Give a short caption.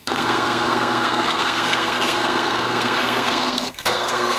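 Benchtop drill press running and drilling through a square steel bar held in a drill-press vise: a steady motor hum with the bit cutting into the steel.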